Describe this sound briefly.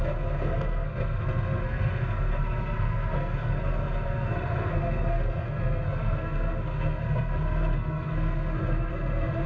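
Honda Pioneer 700-4 side-by-side's single-cylinder engine running at a steady cruising pace, with a heavy low rumble of the machine rolling over a gravel trail.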